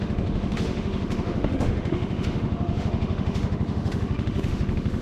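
Wind buffeting the camera microphone: a steady, fluttering low rumble, with scattered light clicks over it.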